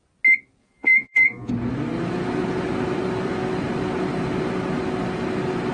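Microwave oven keypad beeping three times, then the oven starting and running with a steady hum.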